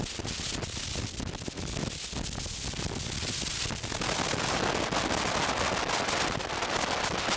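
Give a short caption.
Wind rushing over the microphone of a helmet camera on a moving motorcycle, with a crackling texture and the bike's engine buried underneath.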